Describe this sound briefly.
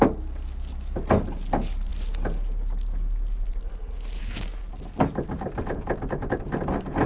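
Honda Deauville 650 drive shaft being twisted and pushed by hand against its splines, giving many irregular metallic clunks and knocks as it fails to engage.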